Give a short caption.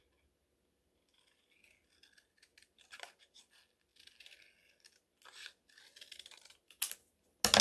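Scissors snipping through white paper, cutting out a heart shape in scattered, faint snips.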